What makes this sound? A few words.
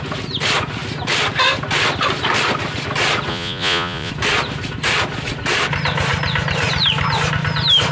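shaving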